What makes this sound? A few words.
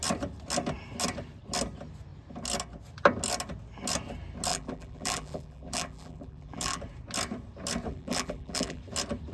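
ratchet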